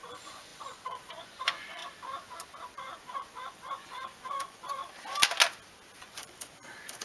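A hen clucking in a quick run of short notes for about five seconds, then a brief loud clatter about five seconds in.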